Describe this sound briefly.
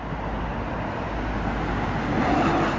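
Road traffic: two cars pass.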